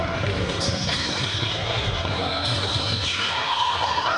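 Basketball game in a gym: the ball bouncing on the hardwood floor and sneakers squeaking as players move, with voices in the hall behind.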